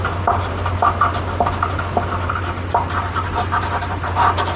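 Colored pencil scratching and tapping on paper in short, irregular strokes, a few light ticks a second, as small leaves are drawn.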